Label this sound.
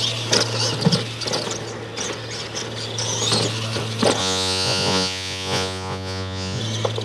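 RC truck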